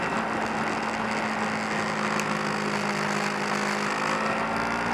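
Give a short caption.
Kawasaki 454 LTD's parallel-twin engine pulling the bike along at road speed.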